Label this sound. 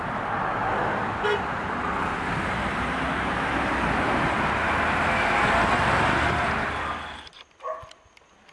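road traffic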